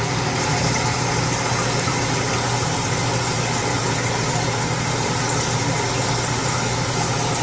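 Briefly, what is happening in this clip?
A steady low hum with a faint hiss over it, broken by three brief low rumbles.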